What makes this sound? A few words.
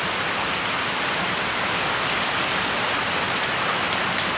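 rain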